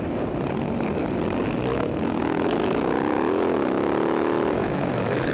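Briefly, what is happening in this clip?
Motocross bike engine heard close up from a helmet camera, revving up and down repeatedly as the rider races around the track.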